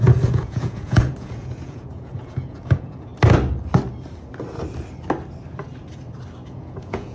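A cardboard watch box being handled and opened by hand on a wooden table: sliding, scraping and rustling, with several sharp knocks and taps. The loudest knock comes about three and a half seconds in.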